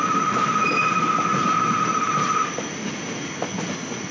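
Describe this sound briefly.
Double-deck passenger trains rolling slowly over the station's curved tracks and points.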